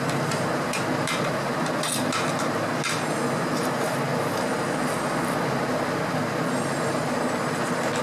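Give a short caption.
Metal parts of a Hatsan spring-piston air rifle knocking and clinking against each other and the tabletop as the gun is handled and fitted back together.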